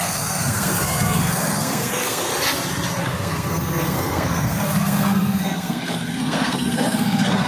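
Compressed-air spray gun hissing as primer is sprayed, over a steady low mechanical drone with a fast pulse, which is the loudest thing heard.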